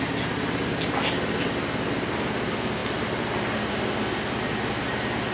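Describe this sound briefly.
Steady machine hum in the background, with a few sharp clicks or taps.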